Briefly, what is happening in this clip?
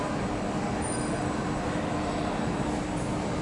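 Steady roar of jet aircraft engines on an airport apron, with a constant low hum underneath and a few brief higher whines.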